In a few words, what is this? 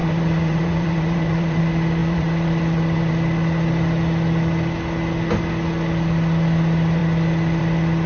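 garbage truck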